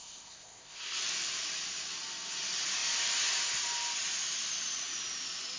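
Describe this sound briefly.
GWR 4200 class 2-8-0 tank engine No. 4270 starting away with its cylinder drain cocks open.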